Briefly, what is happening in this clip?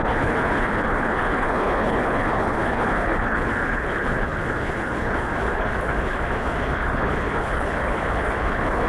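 Steady, loud noise of city road traffic, with cars and a bus close by, picked up by a camera riding among them on a bicycle.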